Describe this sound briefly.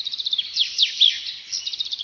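A songbird singing.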